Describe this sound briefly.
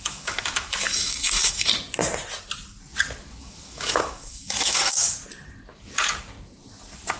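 Momentary toggle switches being pushed by hand into an acrylic front panel and circuit board: scattered plastic clicks and short scraping rubs, with a few louder click-and-scrape moments.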